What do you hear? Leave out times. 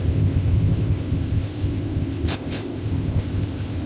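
Low steady rumble of wind on the microphone while sand is scooped and shaken through a perforated stainless-steel sand scoop.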